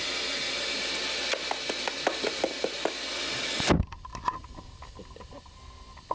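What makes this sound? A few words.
hiss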